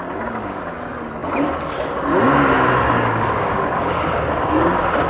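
Mercury Verado 300 hp outboard motor running just after starting, then revving up a little about two seconds in. This is the 'Sunk Verado', a motor that had been submerged.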